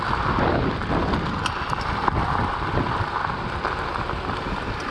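Wind rushing over the action camera's microphone as a mountain bike rolls down a loose gravel track, with tyres crunching over stones and the bike rattling. Steady throughout, with a few small clicks.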